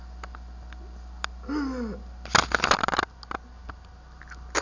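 A man's short falling vocal sound, then a loud burst of clattering knocks and clicks from the camera being handled close to its microphone, over a steady low electrical hum.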